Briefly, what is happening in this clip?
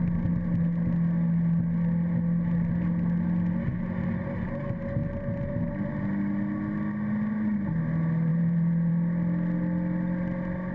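Race car engine running hard, heard from inside the stripped, roll-caged cabin, with wind and road noise.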